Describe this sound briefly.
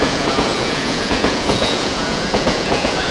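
JR 185 series electric express train pulling into the platform, its wheels clacking over the rail joints as it rolls in and slows.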